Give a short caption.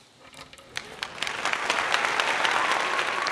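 Sharp clicks and clacks of brass air-hose fittings and spray-gun parts being handled and fitted together, scattered through.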